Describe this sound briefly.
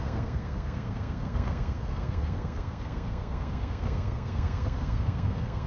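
A moving vehicle's steady low rumble of road noise, with wind buffeting the microphone.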